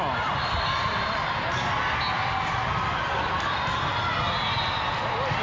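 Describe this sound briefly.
Busy indoor volleyball hall: many voices chattering and calling at once, with volleyballs being struck and bouncing on the courts.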